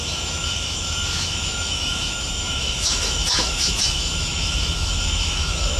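Crickets chirping steadily in a quiet night-time ambience, with a few short clicks about two and a half to three and a half seconds in.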